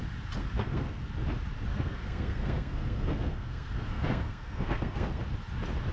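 Wind buffeting the microphone of a camera on a road bike moving at about 26 mph: a loud, steady low rumble, with road and tyre noise and scattered short knocks and rattles from the road surface.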